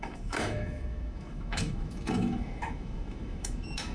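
A sharp click of a rotary power isolator switch being turned on, about half a second in, followed by several lighter clicks and knocks of control-panel and computer switches being operated, with a faint low hum setting in partway through.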